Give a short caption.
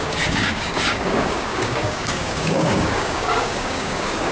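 Knife slicing raw beef on a wooden cutting board: soft cutting and rubbing with scattered knocks of the blade and meat against the board.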